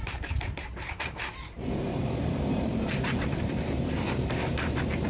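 A small flat spreader scraping wet wood glue across a plywood panel in short, irregular strokes. From about one and a half seconds in, a steady low hum runs under the scraping.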